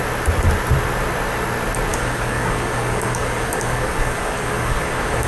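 Computer keyboard keys and mouse buttons clicking in small scattered groups, a few clicks at a time, over a steady hiss and low hum.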